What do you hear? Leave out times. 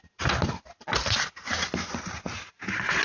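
Rustling and scraping of car parts being handled and fitted back into place in the engine bay.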